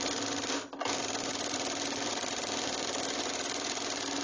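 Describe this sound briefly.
Industrial embroidery machine stitching at speed with a steady hum, guided by hand.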